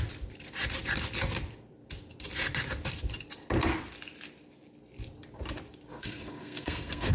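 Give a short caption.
A knife cutting up raw chicken on a plastic cutting board: irregular thuds and knocks of the blade against the board, in short clusters, with the meat being handled between cuts.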